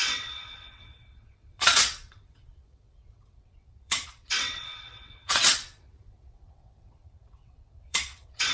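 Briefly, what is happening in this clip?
Dry-firing a striker-fired HK VP9 pistol loaded with a laser training cartridge.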